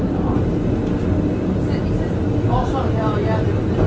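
Blackpool Centenary-class tram running slowly, a steady low rumble of its motors and wheels on the rails heard from inside the cab. Voices come over it about three seconds in.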